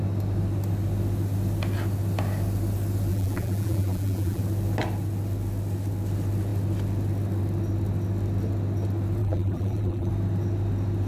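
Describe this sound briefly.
A Saachi electric roti maker with its lid shut on pancake batter, cooking with a steady low hum and a faint hiss of sizzling.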